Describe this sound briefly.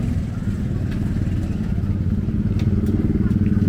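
Busy outdoor food-market ambience.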